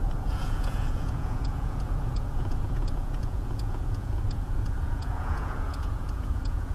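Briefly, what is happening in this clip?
Car cabin rumble of a vehicle driving on the road.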